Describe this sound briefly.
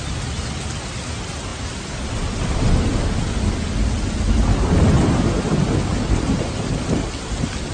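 Heavy rain falling steadily on a road and vegetation.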